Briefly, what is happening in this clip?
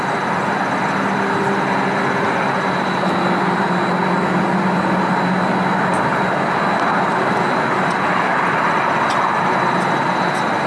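Steady outdoor background noise with a constant high-pitched tone running through it, and a few faint ticks.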